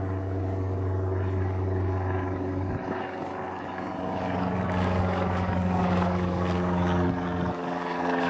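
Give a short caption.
Single-engine light propeller plane flying overhead, its engine and propeller giving a steady drone.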